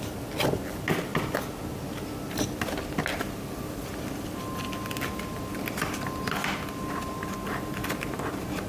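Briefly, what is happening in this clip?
Punched planner pages being pressed onto the metal discs of a disc-bound Happy Planner: a scatter of sharp clicks and snaps as the holes pop over the discs.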